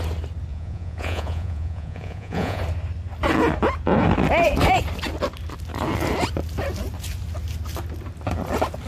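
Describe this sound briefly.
A large water-filled latex balloon being blown up by mouth: hard breaths blown into it in several separate bursts, with the rubber and the water inside being handled.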